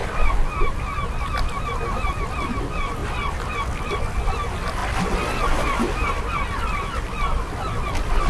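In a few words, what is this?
birds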